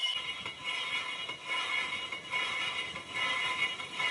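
Cast iron truck brake drum being turned on a lathe, the cutting tool machining its inner braking surface: a high-pitched metallic squeal ringing at several pitches over the machine's low rumble, swelling and fading about once a second.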